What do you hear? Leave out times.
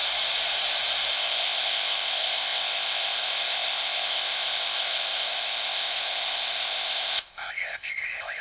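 Loud, steady FM radio static hiss from a receiver tuned to the International Space Station's downlink, heard while the station is not transmitting.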